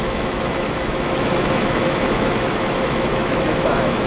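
Steady, fairly quiet background noise with a faint steady hum running through it; no distinct event stands out.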